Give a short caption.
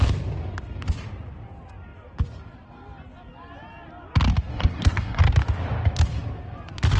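Black-powder muskets fired by a line of reenactors.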